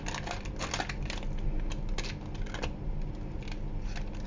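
A utensil scraping and tapping against a glass baking dish while spreading thick batter: a string of short, irregular scrapes and taps.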